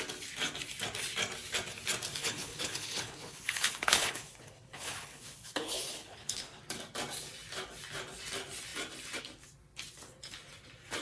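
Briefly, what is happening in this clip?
Scissors cutting through pattern paper, in runs of snips with a few short pauses, the paper rustling as it is held and moved.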